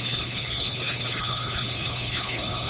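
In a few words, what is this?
electric sprayer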